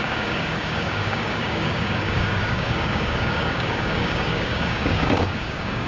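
Steady outdoor background rumble with no words, broken once by a sharp knock a little over five seconds in.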